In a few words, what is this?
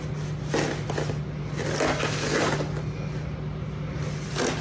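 wooden spoon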